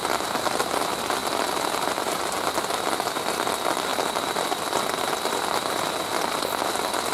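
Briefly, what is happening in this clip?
Steady rain falling on a tent, a dense even hiss full of tiny drop hits, heard from inside the tent.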